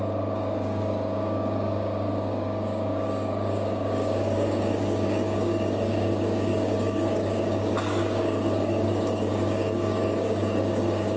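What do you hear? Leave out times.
CNC lathe running steadily, its spindle turning a metal bar while the turning tool cuts into it.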